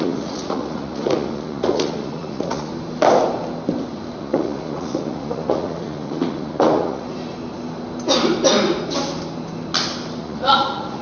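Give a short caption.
Irregular knocks and thumps on a stage floor, such as footsteps and stomps, over a low steady hum in a hall.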